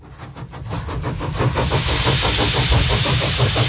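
Steam engine running, its exhaust beating quickly and evenly at about seven beats a second, with a steam hiss. It fades in over the first couple of seconds, and the hiss grows stronger partway through.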